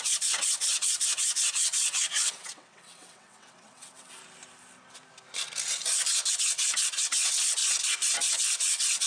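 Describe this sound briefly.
120-grit sandpaper rubbed rapidly back and forth on the rusty steel end of a Briggs & Stratton engine's crankshaft, scouring off rust so a seized pulley can slide off.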